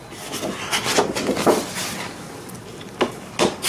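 Sheets of 12x12 patterned scrapbook paper rustling and rubbing against each other as they are handled in a stack, with a few sharp flicks or taps of the paper edges, the sharpest in the second half.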